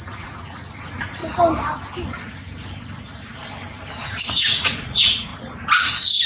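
Young macaque screaming in distress: a run of shrill screeches that fall in pitch from about halfway in, one of them longer, over a steady high insect drone.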